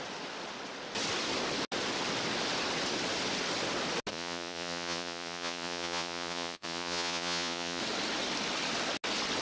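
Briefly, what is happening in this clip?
Whitewater rapids rushing loudly around a raft running them.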